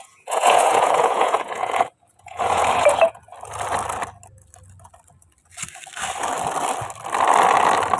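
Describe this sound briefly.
Small plastic wheels of a toy dump truck rolling and scraping over rough concrete as it is pushed by hand. The sound comes in several short stretches broken by abrupt gaps.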